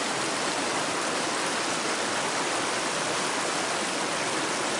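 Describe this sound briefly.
Mountain stream rushing over rocks and through riffles: a steady, even rush of water.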